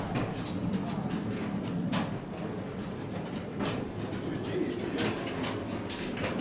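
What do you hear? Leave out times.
Footsteps and scuffs of passengers walking along an airport jet bridge, over a steady low rumble, with faint chatter in the background.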